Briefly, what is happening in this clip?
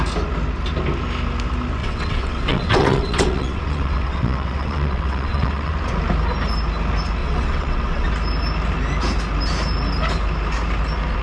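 Caterpillar excavator's diesel engine running steadily under load while the hydraulic arm digs.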